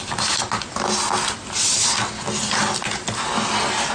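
A sheet of paper being folded and creased by hand: fingers pressing and rubbing along the fold, giving soft rustles and small taps, with a longer sliding rustle about two seconds in.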